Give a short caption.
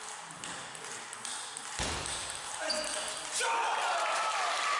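Table tennis hall between rallies: scattered voices and sharp clicks of balls from the tables.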